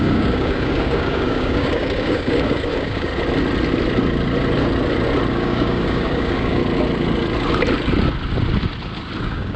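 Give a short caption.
Bajaj Discover 125 motorcycle's single-cylinder four-stroke engine running steadily as it rides along a rough dirt track.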